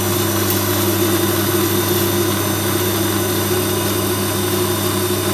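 Small metal lathe running with a steady hum while a tungsten carbide insert takes a facing cut toward the centre of a hard high-tensile steel spigot. This is a test cut to check that the insert sits exactly on centre height.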